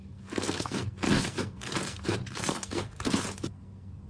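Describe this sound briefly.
Slime squeezed and kneaded by hand.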